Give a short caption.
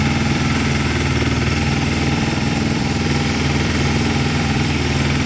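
Engine of a small movable backhoe running steadily at a constant speed while the machine digs.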